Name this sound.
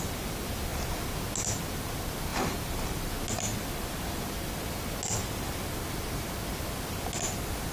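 computer mouse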